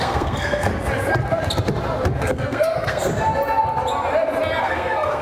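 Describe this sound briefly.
A basketball being dribbled and bounced on a hardwood gym floor during play, with many voices from players and spectators echoing in the large gym.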